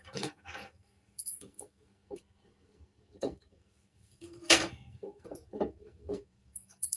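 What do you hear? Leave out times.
Handling of a small metal toy locker and its keys.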